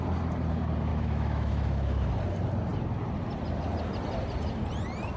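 Road traffic: a vehicle passing close by, its low engine and tyre rumble swelling about one and a half seconds in and then fading, over steady road noise. A few faint high chirps sound near the end.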